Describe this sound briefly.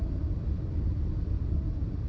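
Cab noise of a BLS RABe 515 'MUTZ' electric multiple unit running along the line: a steady low rumble.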